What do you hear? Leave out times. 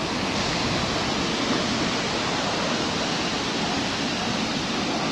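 Steady, even hiss of outdoor background noise, with no distinct sound standing out.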